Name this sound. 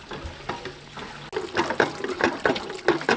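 hose water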